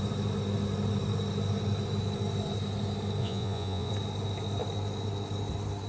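Reef aquarium sump equipment running: a steady low electric hum from the pumps under a hiss of moving water and air, with a thin high whine above it. A few faint ticks come about halfway through.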